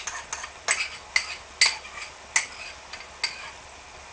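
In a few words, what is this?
stirring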